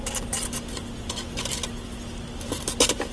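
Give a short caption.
Small plastic Lego bricks clicking and rattling against each other as a hand sorts through a loose pile on a wooden tabletop.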